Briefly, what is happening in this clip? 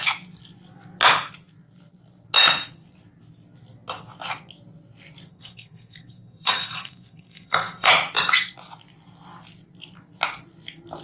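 Metal spoon stirring wet raw minced beef in a glass bowl.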